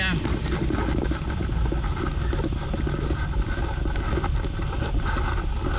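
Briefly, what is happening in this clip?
City street ambience: a steady low rumble of traffic and vehicle engines, with people's voices.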